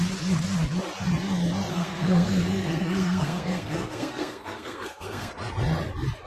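Line trimmer running at working speed, its spinning line cutting through long, overgrown grass, with a steady pitch that wavers slightly.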